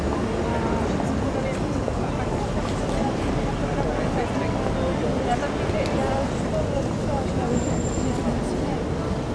nám. Svobody, Brno-střed, Česko - Freedom Square (Náměstí Svobody)
Recorded on Zoom H4n + Rode NTG 1, 26.10.
26 October, 10:00